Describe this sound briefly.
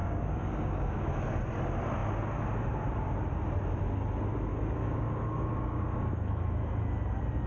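Honda CB125F motorcycle under way: its single-cylinder engine runs steadily over a heavy, even low rumble of road noise.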